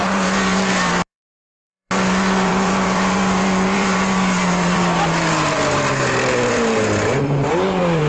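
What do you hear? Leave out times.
VW Golf Mk2 engine held at high revs in a burnout, with the harsh grinding noise of the wheel spinning on its bare rim against the asphalt after the tyre has burned off.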